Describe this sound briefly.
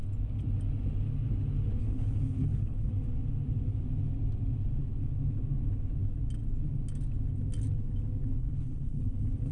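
Steady low rumble of a car's road and engine noise while driving.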